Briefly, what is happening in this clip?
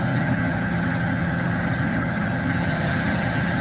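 Schlüter tractor diesel engines running steadily under load while harvesting sugar beet, a constant engine drone.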